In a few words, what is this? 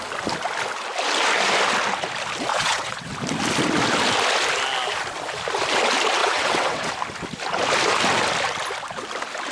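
water on hull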